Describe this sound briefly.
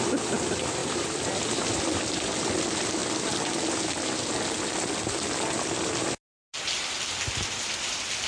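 Heavy rain pouring down, a steady hiss of rain hitting the street and roofs.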